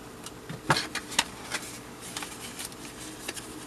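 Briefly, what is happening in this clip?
Cardboard packaging handled with cotton-gloved hands: scattered taps and clicks of the card and short scraping rustles as flaps are opened and inner card pieces are drawn out.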